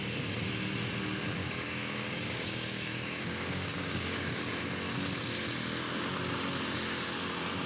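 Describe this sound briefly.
Super stock pulling tractor's turbocharged diesel engine at full power under load, pulling the sled.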